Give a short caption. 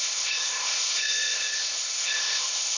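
Shay steam locomotive venting steam: a loud hiss.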